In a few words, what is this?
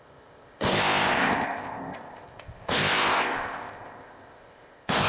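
shotgun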